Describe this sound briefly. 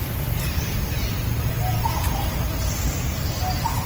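Outdoor forest ambience: a steady low rumble with faint, scattered bird chirps.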